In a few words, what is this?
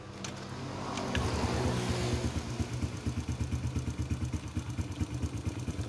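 motorcycle engine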